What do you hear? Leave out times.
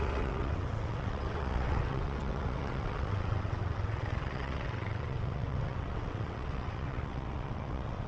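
A motor scooter riding through street traffic.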